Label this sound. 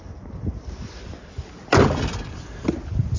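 car hood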